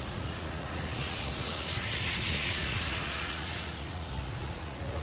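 Amtrak Pacific Surfliner passenger train pulling away: a steady rumble from the diesel locomotive with the rush of wheels on rails, which swells for a couple of seconds in the middle.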